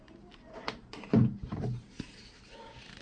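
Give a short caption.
Hard plastic clicks, snaps and knocks from handling a Midland LXT500 two-way radio as its back is opened and its battery pack is taken out.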